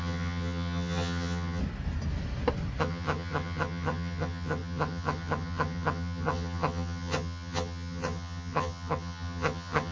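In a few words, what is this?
cleaver chopping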